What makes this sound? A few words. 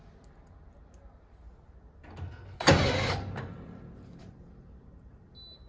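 cordless drill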